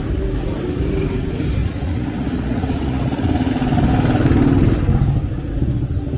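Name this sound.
vehicle engine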